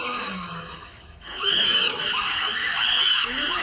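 Recorded animal calls: a series of about three high, arching calls, beginning about one and a half seconds in.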